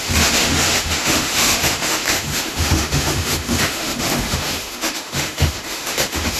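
Belgian Malinois puppies biting and tugging at a fabric rag held out by hand, with irregular rustling and scraping of cloth and paws on the hard floor.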